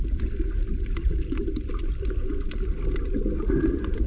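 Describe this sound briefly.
Moving water heard through an underwater camera: a steady low rumble with gurgling and scattered sharp clicks.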